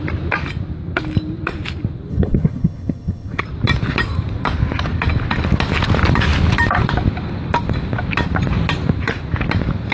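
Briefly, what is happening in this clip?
Knife blade chipping and prying at a tree trunk's bark and wood: a run of sharp, irregular knocks and clicks.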